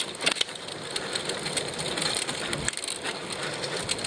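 Recumbent bicycle tyres rolling over a rough gravelly trail surface, giving a steady crunching crackle of many small clicks.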